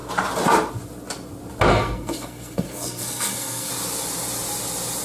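Knocks and clicks from a lower kitchen cabinet being searched, with a sharp thud just before one and a half seconds in. Then a kitchen faucet runs steadily for about two and a half seconds and shuts off, filling a cup with water for the bottom of a roasting pan.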